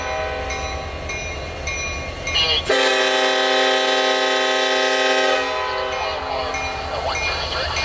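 CSX SD70ACe diesel locomotive's horn sounding a long chord, broken off briefly about two and a half seconds in, then a louder blast lasting about two and a half seconds. After it stops, the locomotive and train run on with a steady low rumble.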